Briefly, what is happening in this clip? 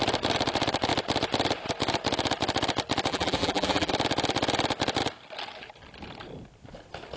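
Paintball game sounds picked up by a camera taped under a marker's hopper: loud rattling and rumbling handling noise as the player moves, with many sharp cracks of paintball markers firing.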